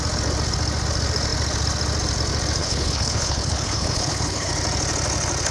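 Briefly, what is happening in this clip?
Engine of a 1930 BSA 770 cc V-twin motorcycle running steadily at low revs as the bike pulls in to the roadside and stands ticking over.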